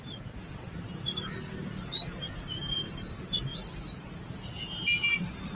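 Motorbike engines idling in stopped city traffic as a steady low rumble, with scattered short high chirps over it. A brief loud high beep, like a horn, comes about four and a half seconds in.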